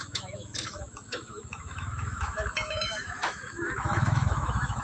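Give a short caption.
Indistinct voices of people talking in the background.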